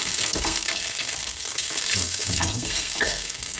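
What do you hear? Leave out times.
Fennel seeds and dried red chilies sizzling in hot oil in a stainless steel pan, stirred with a spatula that scrapes and taps against the pan bottom.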